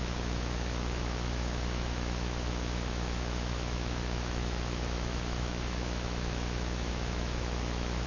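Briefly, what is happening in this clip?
Steady hiss with a low electrical hum underneath and nothing else: the noise floor of a TV broadcast recorded through a computer capture.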